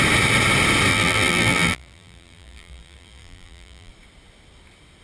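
Hot-air balloon's propane burner firing in a loud, steady blast that cuts off suddenly about one and a half seconds in.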